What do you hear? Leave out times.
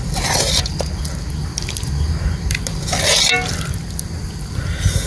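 A metal spoon scooping soup in a metal pot and ladling it into a bowl: light clinks and liquid splashes.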